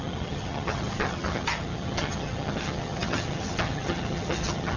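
Irregular knocks and clinks of kitchen utensils, about two a second, over a steady low hum.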